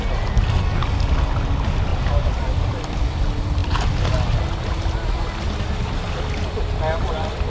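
Wind rumbling on the microphone over lapping lake water, with one short knock about four seconds in.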